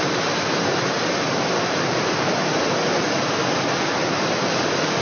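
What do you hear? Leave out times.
Steady rush of whitewater from tidal rapids in full flow, the fast current breaking over a standing wave.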